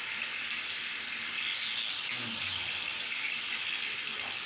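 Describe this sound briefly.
Seasoned chicken breasts sizzling in hot oil in a frying pan as more pieces are laid in, a steady hiss with small crackles that slowly grows quieter.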